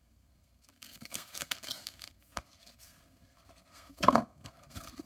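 Product packaging being handled: a crackly crinkling and rustling of a clear plastic bag and a small cardboard box for about a second, then a louder knock about four seconds in, followed by more brief rustling.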